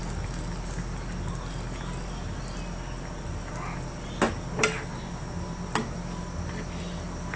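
Chicken simmering in barbecue sauce in a frying pan, a low steady bubbling. Three short sharp clicks come in about halfway through.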